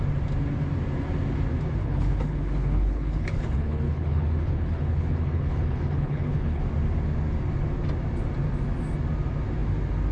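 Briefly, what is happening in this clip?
Doosan DL250 wheel loader's diesel engine running, heard from inside the cab as a steady low drone that rises and eases with the load while it pushes snow with a sectional plow.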